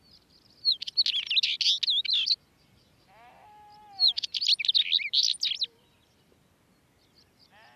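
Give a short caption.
Northern wheatear singing.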